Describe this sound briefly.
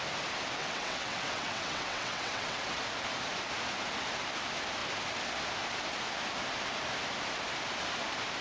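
Steady, even rush of water from a FlowRider sheet-wave machine, its thin sheet of water jetting up over the riding surface.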